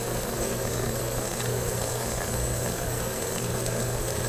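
A steady mechanical hum that does not change in pitch or level.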